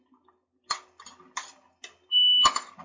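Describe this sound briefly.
A serving spoon and lids clinking and scraping against a metal cooking pot and dishes while food is dished up: a dozen or so sharp, irregular clinks.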